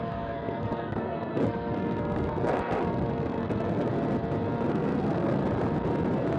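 Yamaha 20 hp outboard motor of a racing boat running flat out at a steady pitch, with loud wind rush on the microphone and water noise from the hull. A short burst of noise comes about two and a half seconds in.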